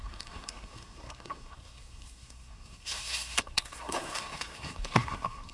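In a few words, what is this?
fish splashing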